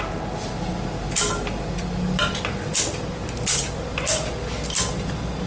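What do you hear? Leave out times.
Scissors snipping curly red chillies into a blender jar.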